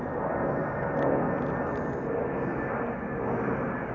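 Train running along the track with a steady rumble, and a few faint clicks about a second in and near the end.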